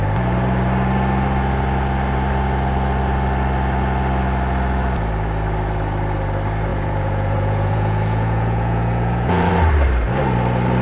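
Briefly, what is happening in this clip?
Triumph Trophy 1200SE's three-cylinder engine pulling the bike away and up a hill after a hill start, running steadily under load.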